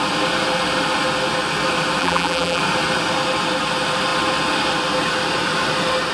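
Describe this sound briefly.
Steady drone of a workshop machine running: a constant hum with a few held tones over an even rushing noise.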